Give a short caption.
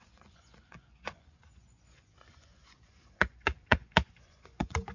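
Sharp knocks of stone on stone as a walling hammer dresses a stone and stones are set into a dry stone wall.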